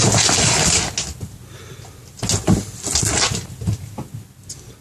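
A cat's paws and claws scrabbling and patting on a hard floor as it pounces, in two bursts of quick scuffs: one at the start and another about two and a half seconds in, with a few faint taps after.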